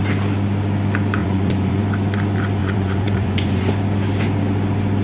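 Light scattered clicks and scrapes of a small screwdriver working screws out of a circuit board in a metal case, over a steady low hum.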